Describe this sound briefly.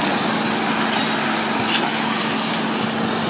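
A motor vehicle driving past.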